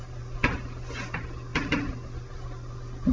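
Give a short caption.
Chalk writing on a blackboard.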